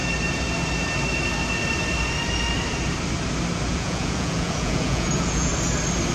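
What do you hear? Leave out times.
Long Island Rail Road electric multiple-unit train running over a steady low rumble, with a high electric whine of steady tones.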